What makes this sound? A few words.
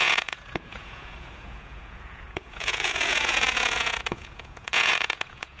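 firework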